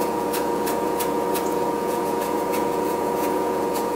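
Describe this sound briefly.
Freshly sharpened Murray Carter custom yanagiba of Hitachi White #1 steel shaving a continuous paper-thin sheet off a daikon radish (katsuramuki): a faint crisp scratching made up of many small ticks, over a steady hum.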